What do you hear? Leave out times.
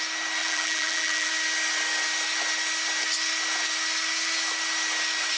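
A few quiet handling clicks and rustles.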